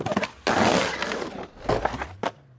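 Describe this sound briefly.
Skateboard wheels rolling on concrete.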